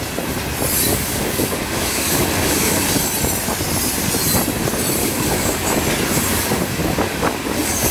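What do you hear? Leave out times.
Freight train of hopper cars rolling past close by: a steady rumble of wheels on the rails with clacking, and brief high wheel squeals now and then.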